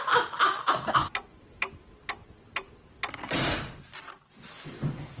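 Two men laughing loudly, breaking off after about a second and a half. Then about five sharp, evenly spaced clock-like ticks, roughly two a second, followed near three and a half seconds in by a brief loud rushing noise.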